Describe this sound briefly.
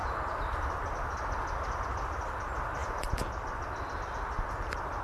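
Outdoor woodland ambience on a handheld phone's microphone: a steady low rumble and hiss.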